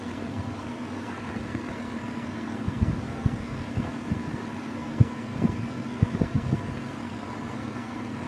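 Steady mechanical hum with a few soft, low thumps clustered from about two and a half to six and a half seconds in.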